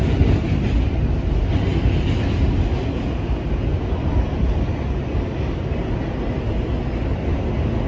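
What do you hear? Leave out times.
Subway train running at speed through a tunnel, heard from inside the car: a loud, steady rumble of wheels on the rails.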